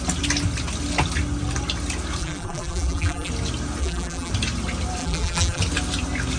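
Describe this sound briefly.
Water running from a tap into a small caravan washbasin, splashing steadily as hands are washed under the stream.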